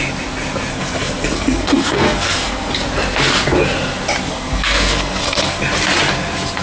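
Light, irregular metallic clinks, rattles and scrapes from a wire basket as two kittens wrestle inside it, with rustling of the bedding under them.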